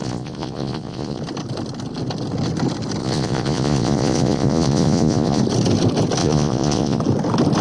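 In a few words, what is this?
horse chariot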